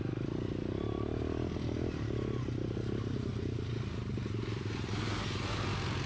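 Dirt bike engine idling steadily close by. In the second half, water splashes as a four-wheeler fords a creek.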